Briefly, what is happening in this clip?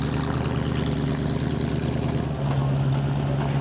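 Muscle car V8 engine running at a low, steady idle.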